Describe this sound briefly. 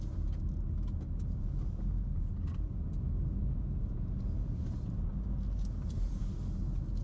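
Car interior road noise while driving: a steady low rumble of tyres and engine, with scattered light clicks over it.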